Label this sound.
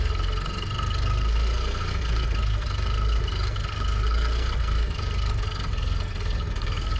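diesel engine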